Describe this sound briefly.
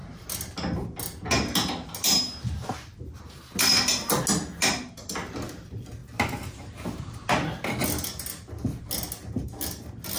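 Hand tools clicking and clinking as a wrench works the bolt on a race car's throttle linkage rod, with irregular short knocks and rattles of metal parts.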